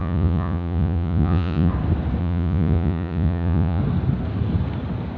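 Wind buffeting the microphone over the steady rumble of a moving vehicle, with the camera held out over the vehicle's roof.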